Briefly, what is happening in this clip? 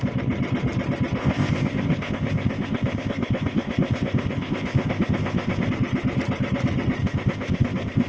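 Engine of a motorized bangka (outrigger boat) running steadily under way, with a fast, even putter that does not change.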